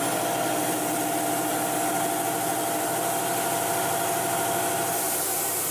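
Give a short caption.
CNC router running.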